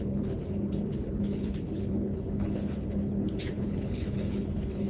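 A steady low machine hum with a droning tone, and a few faint rustles and clicks from handling the fabric samples and folder pages.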